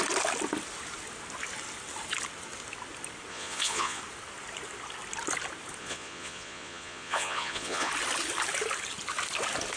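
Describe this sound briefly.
Feet wading through a shallow stream.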